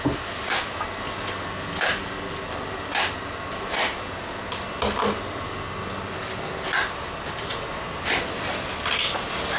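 Matches being struck against a matchbox strip over and over: about ten short scratchy strikes, roughly a second apart. The janky matches mostly fail to light, until one flares near the end.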